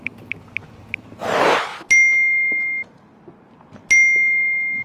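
Smartphone keyboard clicks as a message is typed, then a whoosh, then two message-notification chimes about two seconds apart, each a bright ding that rings for about a second.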